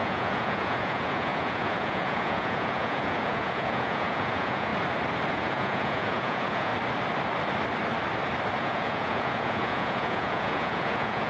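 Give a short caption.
Steady, loud rain falling on trees and garden foliage, an even hiss that does not change.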